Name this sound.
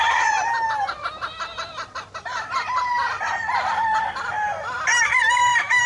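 rooster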